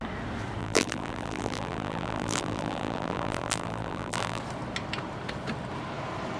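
Several light clicks and knocks from a torque wrench and its socket being handled and fitted onto a wheel's lug nut, with footsteps on gravel, over a steady outdoor background hum; the sharpest knock comes about a second in.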